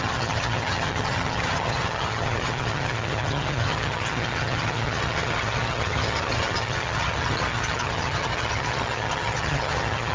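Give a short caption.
Steady rain falling.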